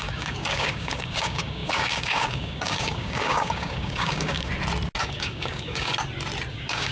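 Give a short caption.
Crab salad being tossed in a stainless steel bowl.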